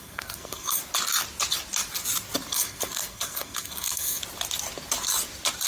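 A person chewing cooked cicada nymphs, the crisp shells crunching in an irregular run of small crackles, several a second.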